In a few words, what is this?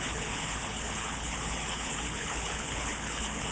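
waterfall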